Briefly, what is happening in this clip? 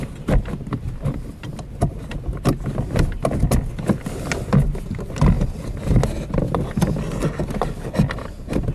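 Irregular knocks, taps and scraping as a hand works on the plastic parts behind the dashboard around the cabin blower fan, with no steady rhythm.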